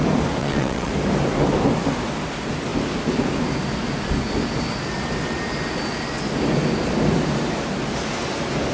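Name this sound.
thunderstorm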